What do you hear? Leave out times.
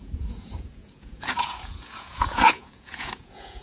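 Irregular scraping, crunching and tearing handling sounds, broken by sharp clicks and knocks.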